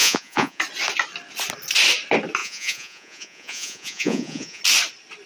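Sharp wooden knocks and clacks as thin wooden door shims are handled at the frame, three loudest strikes roughly two seconds apart with lighter clicks between.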